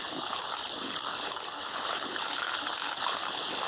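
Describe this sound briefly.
Steady monsoon rain falling on leaves and ground, an even hiss.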